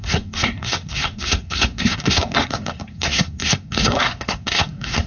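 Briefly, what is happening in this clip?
A deck of tarot cards being shuffled by hand in an overhand shuffle.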